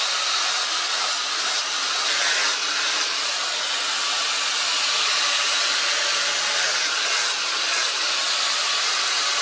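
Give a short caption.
Angle grinder with an abrasive disc grinding a forged steel spear blade: a continuous high grinding hiss over a faint steady motor whine.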